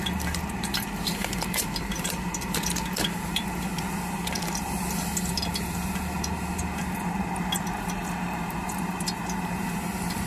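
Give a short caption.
Clicks and crackles of a plastic meat tray being cut open and handled.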